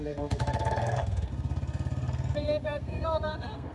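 Royal Enfield Bullet's single-cylinder engine running with a steady low pulsing beat, with men's voices over it.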